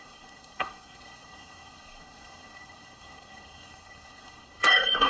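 Lid set down onto a cooking pot: one sharp clank with a brief ringing, followed by a few smaller rattles as it settles on the rim, about four and a half seconds in. Before it there is only a faint steady hiss and one small click.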